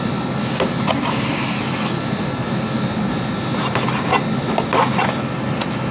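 Chef's knife trimming a salmon fillet on a plastic cutting board: a couple of sharp taps about half a second in, then a quick run of five or so taps and scrapes of the blade on the board around three and a half to four and a half seconds in, over steady background noise.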